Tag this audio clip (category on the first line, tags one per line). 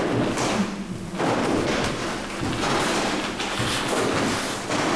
Soundscapes > Indoors
floor
old
squeaky
staircase
wood